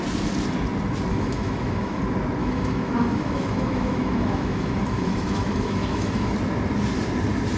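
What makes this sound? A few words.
rumble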